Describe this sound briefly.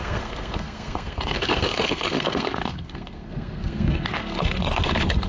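Wind buffeting the microphone.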